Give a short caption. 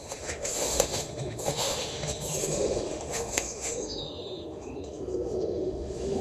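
Footsteps through woodland undergrowth and over a stony dirt path.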